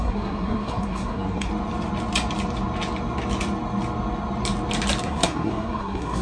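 Clamshell heat press closed on a T-shirt during a timed press: a faint steady hum with a light held tone, and a handful of scattered soft ticks and clicks.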